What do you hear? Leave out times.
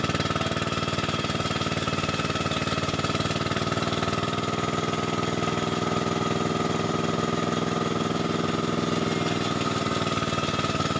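Large vertical band saw running steadily while a wooden plank is fed through the blade: a loud, continuous machine noise with a steady high whine.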